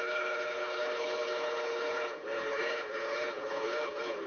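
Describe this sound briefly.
Shay geared steam locomotive's chime whistle blown in one very long, loud chord, several tones sounding together.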